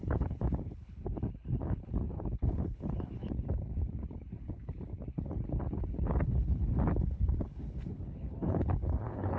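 Wind buffeting the camera microphone in a heavy, uneven rumble, with many sharp knocks and rubs as the camera is moved about.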